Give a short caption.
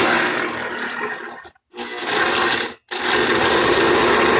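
Scattered clicks and knocks.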